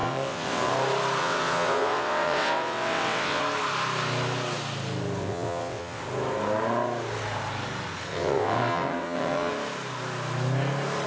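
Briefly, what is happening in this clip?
Car engine revving hard, its pitch climbing and dropping again and again as the throttle is worked.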